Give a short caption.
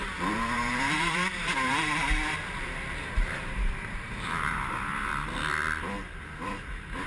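Dirt bike engine heard from the rider's helmet, revving up and dropping back again and again as it accelerates and shifts through corners and jumps, over a constant rushing noise.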